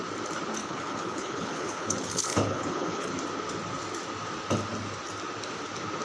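Steady mechanical room hum with a faint high whine, broken by a few light clicks and knocks around two seconds in, again about four and a half seconds in, and near the end.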